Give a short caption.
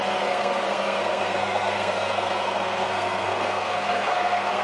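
Automatic dumpling-making machine running steadily: a continuous mechanical clatter of its forming mechanism over a steady motor hum.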